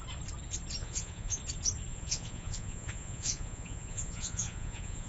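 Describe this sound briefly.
A steady, high-pitched insect trill that pulses evenly.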